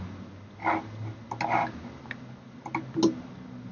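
A few faint computer mouse clicks, about one and a half seconds in and again near three seconds, in near silence.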